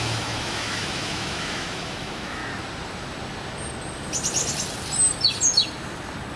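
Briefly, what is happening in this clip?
High, thin calls of a Eurasian siskin.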